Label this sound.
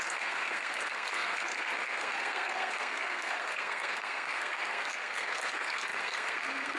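audience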